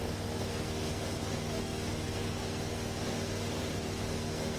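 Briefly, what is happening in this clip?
Cabin drone of a Mooney M20J 201 in flight: its four-cylinder Lycoming IO-360 engine and propeller running steadily, a constant low hum under an even rush of noise.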